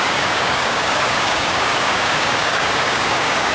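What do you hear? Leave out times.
Steady outdoor background hiss.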